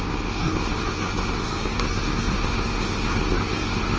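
Jitney's engine running steadily.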